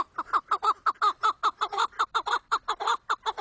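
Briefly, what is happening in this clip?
Chukar partridge calling.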